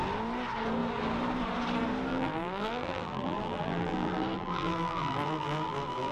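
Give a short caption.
Drifting cars, their engines revving up and down again and again as the spinning rear tyres squeal and skid.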